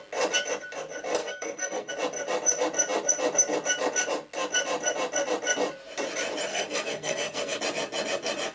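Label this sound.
metal file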